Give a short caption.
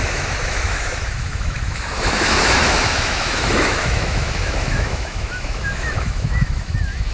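Small waves washing onto the beach, swelling and fading, with a breeze gusting on the phone's microphone as a low rumble.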